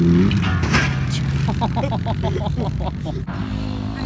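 Vehicle engine revving up briefly, then running steadily at a low pitch, with a lighter, faster buzzing note in the middle; it revs up again at the very end.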